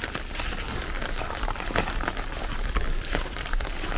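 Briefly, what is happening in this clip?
Footsteps of a walker and a husky rustling and crackling through a thick layer of fallen autumn leaves, in a steady fine crinkle with scattered small clicks.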